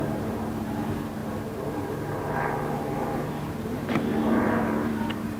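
Steady low hum of a vehicle engine running in the background, with a couple of light taps in the second half.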